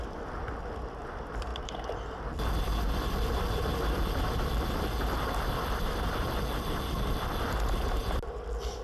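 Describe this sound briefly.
Wind rushing over a bicycle-mounted camera's microphone with deep buffeting, and road-bike tyres rolling over a paved surface.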